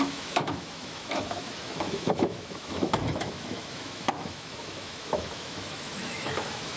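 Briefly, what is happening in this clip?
Steady rushing water from the mill stream, with scattered knocks and clanks as welding cables and a welder are handled on the water wheel's walkway.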